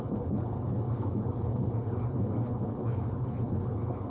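Dry-erase marker writing on a whiteboard: a series of faint, short strokes as letters are drawn, over a low steady room hum.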